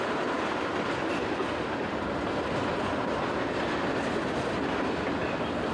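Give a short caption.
Freight cars (covered hoppers and tank cars) rolling past at speed: steel wheels clattering over the rail joints with repeated knocks and a steady rumble.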